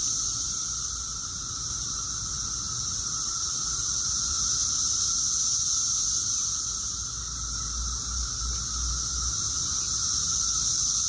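Chorus of Brood X periodical cicadas: a continuous high-pitched drone with a weaker, lower steady tone beneath it, slowly swelling and fading.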